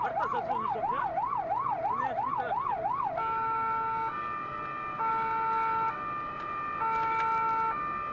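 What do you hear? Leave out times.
Renault GBA fire engine's siren on an emergency run.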